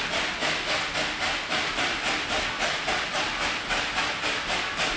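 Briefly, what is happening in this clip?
Narrow-gauge steam train running at steady speed, heard from an open-sided passenger car.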